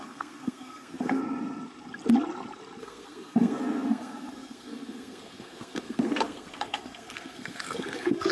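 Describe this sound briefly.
Pool water heard through an underwater camera housing: steady rushing and bubbling from swimmers in fins churning the water, with scattered sharp clicks and knocks.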